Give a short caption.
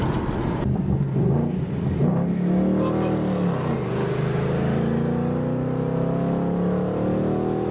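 Ford Mustang engine heard from inside the cabin under hard acceleration.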